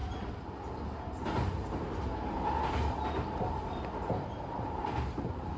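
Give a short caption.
Tobu 50090-series electric train running at speed on the Tojo Line, heard from inside the car: a steady rumble with a faint steady whine and irregular clicks of the wheels over rail joints.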